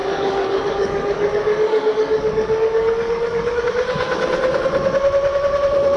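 Razor E325 electric scooter's chain-driven motor whining as it accelerates on extra battery voltage, its pitch climbing slowly and steadily as the scooter gains speed.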